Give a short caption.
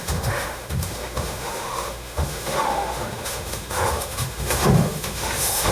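Light bare-knuckle sparring on foam mats: heavy breathing and panting with bare feet shuffling and scattered thuds of footfalls and blows.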